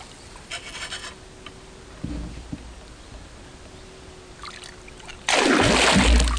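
A hooked pike thrashing at the surface beside the boat, splashing water: a splash fading out at the start, and a longer, louder bout of splashing about five and a half seconds in.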